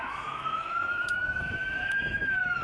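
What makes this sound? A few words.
siren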